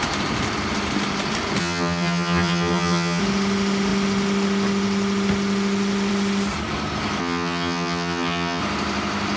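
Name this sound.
garbage truck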